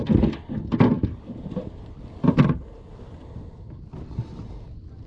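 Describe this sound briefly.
Knocks, thuds and rustling from handling a freshly caught bass and fishing gear aboard a plastic fishing kayak. The sounds come in several irregular bursts.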